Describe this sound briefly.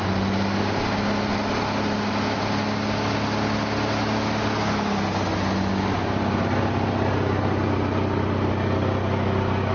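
Autocar truck's turbocharged diesel engine running at a steady idle.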